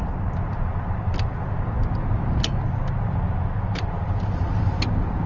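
Ignition key of a 1995 Jeep Cherokee XJ being switched on and off again and again to call up the check-engine blink codes, a sharp click about every second and a quarter, over a steady low hum.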